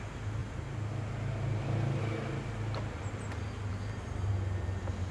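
CFL class 2000 electric multiple unit standing at the platform, giving a steady low hum from its onboard equipment. A couple of faint clicks come about three seconds in.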